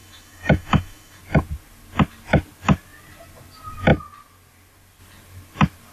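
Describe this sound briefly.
Computer mouse button clicking about a dozen times at uneven intervals as letters are drawn stroke by stroke on screen.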